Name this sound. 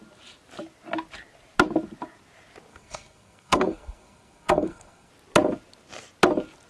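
chopping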